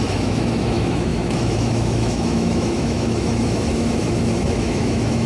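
Meitetsu μSKY electric train standing stopped at the platform, its onboard equipment humming steadily with a low, constant tone.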